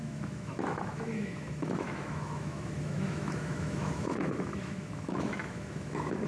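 Tennis rally on a clay court: about six sharp racket-on-ball strikes roughly a second apart over a low crowd background. Crowd applause swells up near the end as the point finishes.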